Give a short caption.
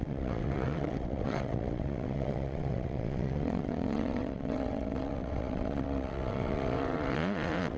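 Motocross dirt bike engine heard from the rider's helmet under way, its revs rising and falling over and over, with rushing wind noise on the microphone.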